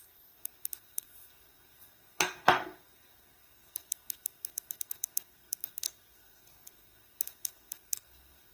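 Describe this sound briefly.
Small plastic and metal parts of a gaming mouse clicking and ticking as they are handled and pried apart with a screwdriver.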